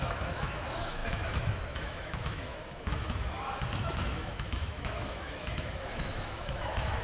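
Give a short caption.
Several basketballs bouncing on a hardwood gym floor in an overlapping, uneven patter, under steady chatter from players and crowd in an echoing gym. Short high squeaks come now and then.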